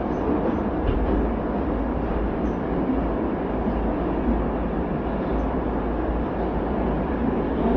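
St Petersburg Metro train running between stations, heard from inside the carriage as a steady rumble.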